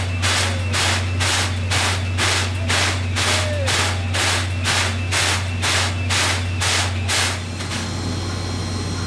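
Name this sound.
steam locomotive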